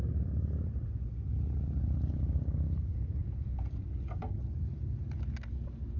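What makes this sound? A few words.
engine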